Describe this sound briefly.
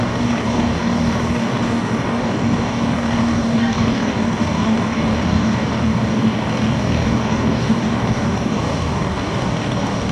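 A 120-ton Grove mobile crane's diesel engine runs steadily while it holds a steel roof section.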